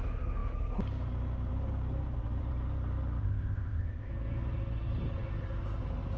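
Adventure motorcycle engine running steadily as the bike rides a dirt trail, heard from a camera mounted on the bike, with the sound changing abruptly about half a second in.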